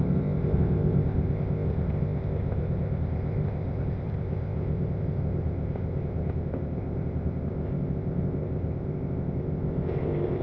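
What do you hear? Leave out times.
Stock car's V8 engine running loud at racing speed, heard from inside the car, with wind and road noise.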